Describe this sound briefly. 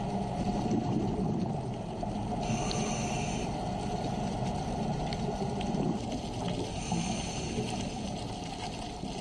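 A scuba diver's regulator breathing underwater.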